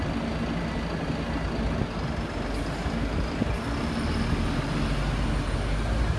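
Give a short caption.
Mercedes-Benz O405G articulated diesel bus idling steadily at a standstill.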